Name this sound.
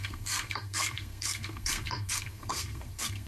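ratchet screwdriver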